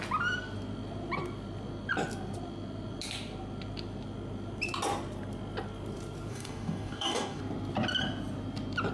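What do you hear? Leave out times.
A capuchin monkey's short, squeaky chirps that bend in pitch, mixed with clicks and knocks as it handles and twists open a plastic drink bottle on a tabletop. A steady hum runs underneath.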